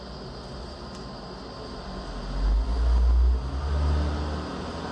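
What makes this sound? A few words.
rumble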